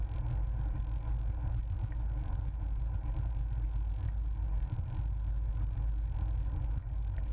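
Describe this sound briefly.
Wind buffeting the microphone of a GoPro on a moving bicycle's handlebar mount.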